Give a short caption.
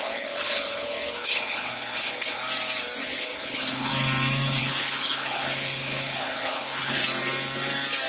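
Backpack two-stroke brush cutter running and cutting grass.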